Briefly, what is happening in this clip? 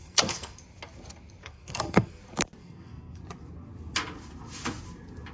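Scattered clicks, knocks and rustling of hands and tools working at ceiling smoke detectors: heads twisted off their plastic bases and tester leads probed into the base terminals to check polarity.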